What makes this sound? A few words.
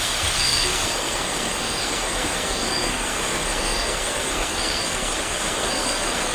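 insect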